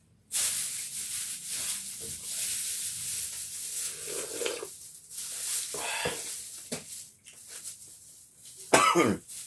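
A man coughing and clearing his throat while eating, the loudest cough about eight and a half seconds in and a second one soon after. Before that, a steady hiss starts abruptly about half a second in and lasts a few seconds.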